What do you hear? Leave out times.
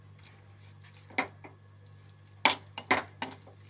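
Metal spoon stirring rose petals and sugar in a metal pan.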